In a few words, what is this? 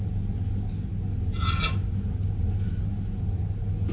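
dishes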